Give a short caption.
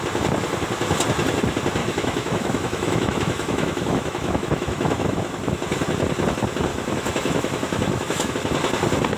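Netaji Express passenger train running at full speed, heard from an open coach door: a steady loud rumble with rapid clattering of wheels over the rails.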